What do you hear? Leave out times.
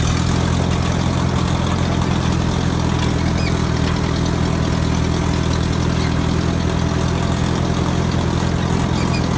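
Tractor engine running steadily while driving.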